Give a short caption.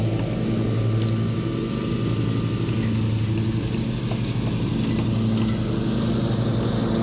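Zero-turn lawn mower engine running steadily at a constant speed, a loud, even hum.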